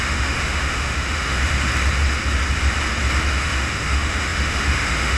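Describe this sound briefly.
Steady road and engine noise of a car cruising on a paved highway: a constant deep hum with tyre hiss above it, unchanging throughout.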